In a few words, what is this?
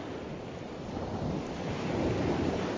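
waves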